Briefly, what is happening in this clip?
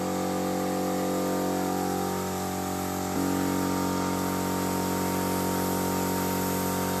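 King electric air compressor running with a steady hum, under the hiss of a gravity-feed spray gun spraying a finish.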